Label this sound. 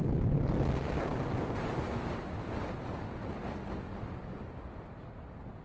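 wind noise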